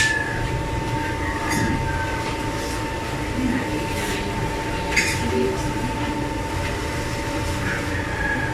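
Steady low rumble with a constant high whine from running room machinery, with a few faint clicks scattered through it.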